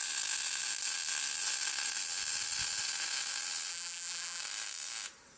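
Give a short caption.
Wire-feed (MIG) welder arc crackling steadily as a steel tab is welded onto a steel frame.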